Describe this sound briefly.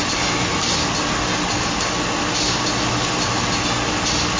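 Steady machine hum and hiss.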